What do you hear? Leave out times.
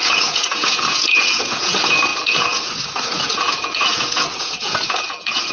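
A chain pipe wrench turning the steel boring pipe of a hand-drilled water well: a continual run of light metallic clinks and rattles from the chain and the pipe fittings.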